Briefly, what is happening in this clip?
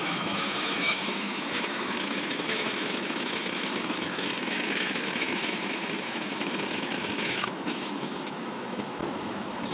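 A thin metal blade sawing and scraping across a plastic tube on a motor shaft, heard as stretches of rasping, hissy noise.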